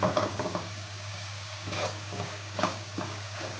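Wooden spatula stirring and scraping a thick coconut, milk and sugar mixture around a metal kadhai in irregular strokes, the mixture nearly dry at the final stage of cooking.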